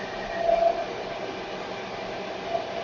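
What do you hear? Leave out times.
Vertical milling machine running with a boring head in the spindle, a steady whirring noise.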